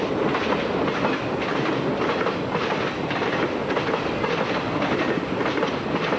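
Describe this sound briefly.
Freight cars of a passing train rolling by close up: a steady rumble of steel wheels on the rails, with repeated clicks and clatter as the wheels pass.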